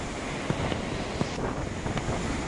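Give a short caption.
Waves breaking on a beach.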